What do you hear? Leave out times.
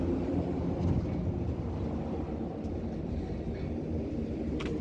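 Car tyres running on a steel open-grid bridge deck.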